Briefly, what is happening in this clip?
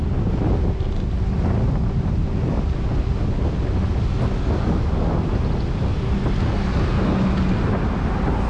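Steady wind rumble buffeting the microphone of a camera riding on a moving bicycle.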